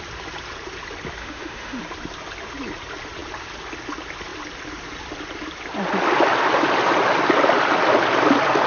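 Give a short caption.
Creek water running and splashing over a small rocky cascade.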